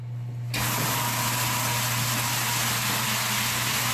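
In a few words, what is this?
floor scrubber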